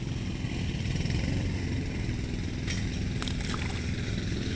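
Steady low outdoor rumble, with a few faint clicks about two and a half and three seconds in.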